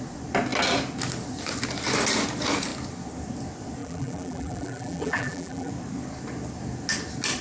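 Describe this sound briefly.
Plastic model kit parts being handled and set down: scattered light clicks and brief rustles.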